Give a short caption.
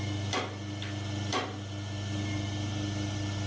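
Garanti drum coffee roaster running while it preheats: a steady hum from its motors, broken by sharp clicks at irregular intervals, three of them loud.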